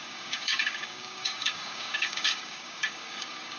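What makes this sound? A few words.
hen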